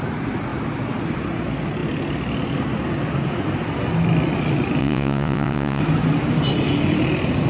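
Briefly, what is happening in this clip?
Street traffic: car engines and tyres on a busy city avenue, growing louder.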